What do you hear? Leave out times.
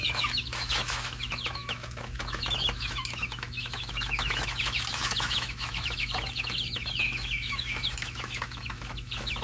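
A flock of young chickens cheeping continuously in a dense chatter of high peeps.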